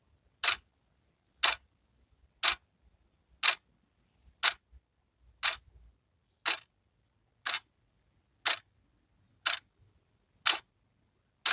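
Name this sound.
clock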